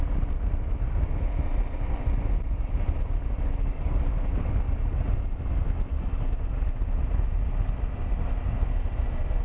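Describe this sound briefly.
KTM 790 Adventure's 799 cc LC8c parallel-twin engine heard from the moving bike under heavy wind rumble.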